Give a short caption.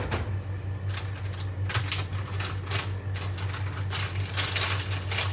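Rapid, irregular clicking and clattering of small containers and packets being shifted about while rummaging for a seasoning, over a steady low hum.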